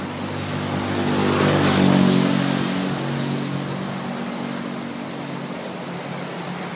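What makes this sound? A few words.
engine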